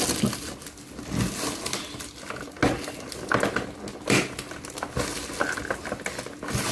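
Packing tape and cardboard of a shipping box being pulled and torn open by hand: crinkling and tearing with a few sharp snaps, the loudest a little after three and a half seconds in.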